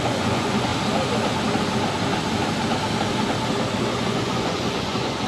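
Agrose trailed orchard mistblower's 75 cm axial fan running at full blast, throwing spray mist, with the tractor engine that drives it running underneath. The result is a loud, steady rushing noise that does not let up.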